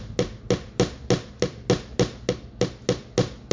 Sound effects > Objects / House appliances
Pen tapping 2
pen tapping on a desk
tapping, pen, clicking, desk